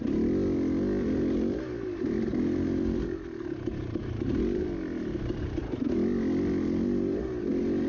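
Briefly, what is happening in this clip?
Dirt bike engine pulling along a twisting trail, its revs rising and falling constantly as the throttle is worked on and off.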